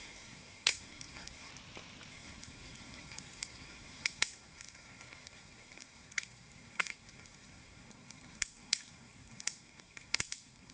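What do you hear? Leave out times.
Wood campfire crackling.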